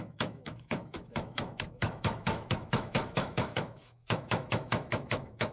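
Hammer tapping rapidly along the edge of a painted steel roofing sheet, about four sharp blows a second, with a short break about four seconds in, as the sheet's edge is folded down on a wall-mounted gutter.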